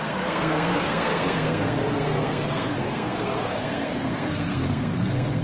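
A pack of dirt-track modified race cars running the oval, their engines rising and falling in pitch as they power through the turns, loudest about half a second in.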